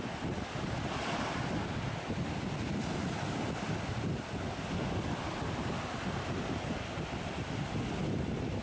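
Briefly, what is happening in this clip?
Small waves breaking and washing up a sandy beach, with wind buffeting the microphone.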